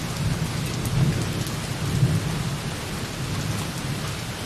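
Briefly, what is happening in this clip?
Light rain falling softly on a window in a steady hiss, with distant thunder rumbling low underneath.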